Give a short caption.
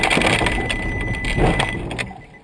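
Car collision heard from inside the car through a dashcam.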